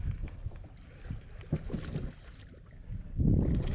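Wind buffeting the microphone over open water during a fish fight from a boat, with a louder rush of noise in the last half second.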